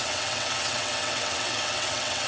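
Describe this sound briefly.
Steady mechanical whir and hum of a home-movie film projector running.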